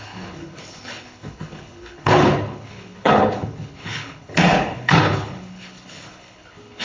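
Wooden kitchen wall-cupboard doors banging open and shut. Four loud knocks come in quick succession from about one and a half seconds in, each dying away briefly, and a fainter knock follows near the end.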